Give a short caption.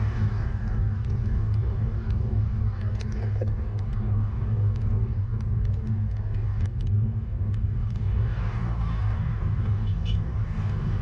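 Steady low rumble of wind and road vibration on a GoPro camera riding along on a road bicycle.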